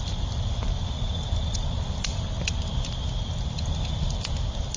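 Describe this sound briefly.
Wood fire burned down to glowing embers, crackling with sparse sharp pops.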